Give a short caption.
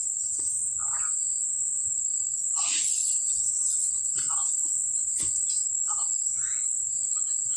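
Insects calling with one steady, high-pitched, unbroken shrill tone, and a fainter broken tone below it. Scattered short clicks and rustles come and go throughout.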